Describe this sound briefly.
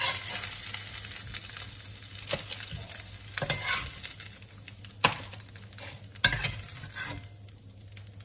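Breaded fish fillets sizzling in hot fat in a cast-iron skillet. A metal spatula scrapes and knocks against the pan several times as pieces are lifted out.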